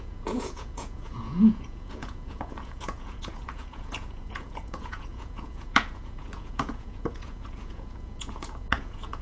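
Sharp clicks and scrapes of a utensil tossing sprout-and-salmon salad in a glass bowl, mixed with chewing, over a steady low hum. A short hummed 'mm' rising in pitch comes just before one and a half seconds in.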